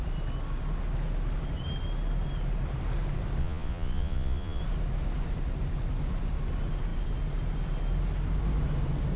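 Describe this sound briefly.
A passenger ferry's engines running with a steady low drone, with wind on the microphone and water rushing along the hull. A few faint, short high-pitched tones sound now and then over it.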